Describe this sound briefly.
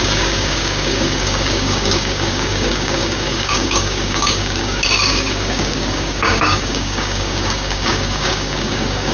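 Beaten egg sizzling in hot oil in a wok as it is poured over fried vegetables, with a few clinks of a fork against a glass bowl.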